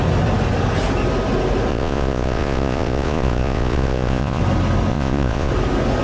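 1989 Dodge D100 pickup's engine idling with a steady low hum, heard from inside the cab.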